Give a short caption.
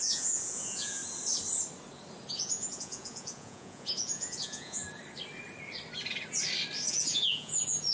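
Forest birdsong.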